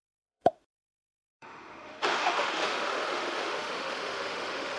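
A single sharp click, then the Jaguar XJ (X351) 3.0-litre V6 diesel engine starts about two seconds in and settles into a steady idle.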